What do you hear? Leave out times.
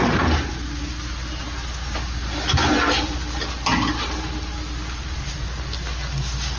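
A hot metal sheet pan of oven-roasted green beans being slid off the oven rack and set down on a stone counter: a series of metal knocks and scrapes.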